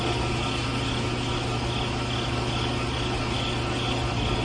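Small electric motor of a toy concrete mixer running steadily, turning the mixer drum: a constant hum with a faint regular pulse about two or three times a second.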